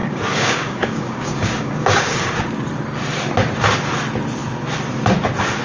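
Hands kneading soft yeast dough in a plastic bowl: squishing and rubbing, with a few sharp knocks, the loudest near the end.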